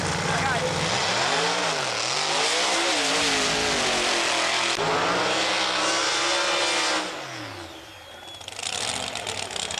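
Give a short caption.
Drag racing cars' engines revving up and down in repeated sharp blips, with stretches of steadier running and noise between.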